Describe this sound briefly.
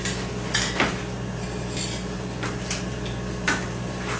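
Scattered knocks and light clinks as aerosol spray paint cans and small parts are picked up and set down on a workbench.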